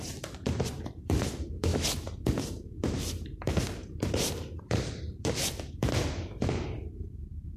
Footsteps - sneakers on concrete (walking)
Footsteps indoors on a concrete floor
concrete, indoors, walk, sneakers, walking, steps, Footsteps